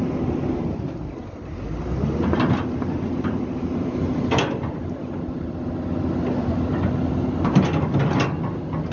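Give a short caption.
Hyundai crawler excavator's diesel engine running under load while the boom and bucket dig and lift soil.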